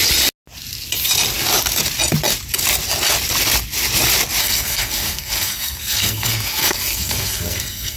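Dry leaf litter and sandy soil rustling and scraping as termite mushrooms are dug from the ground with a metal tool and by hand. There are a few sharp clicks and knocks, the loudest about two seconds in.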